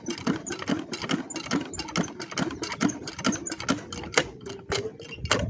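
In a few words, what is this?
diesel engine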